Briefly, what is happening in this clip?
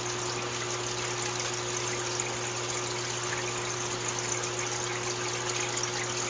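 Running aquarium: a steady trickle of circulating water under a constant low motor hum, unchanging throughout.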